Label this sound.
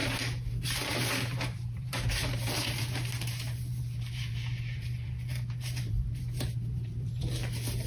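paper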